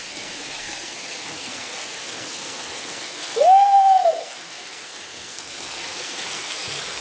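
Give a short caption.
Steady rushing of a small waterfall splashing onto rocks.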